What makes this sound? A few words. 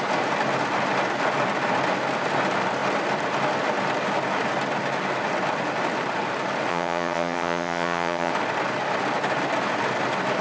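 rain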